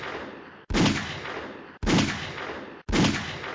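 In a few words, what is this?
pistol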